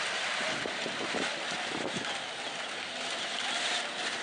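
Electric Power Wheels ride-on toy cars whirring and grinding as they push against each other, with a few plastic knocks from the bumping.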